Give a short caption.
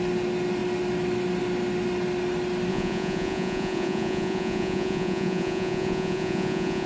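Ship's deck crane machinery running steadily, heard inside the operator's cab: a constant hum with one strong whining tone.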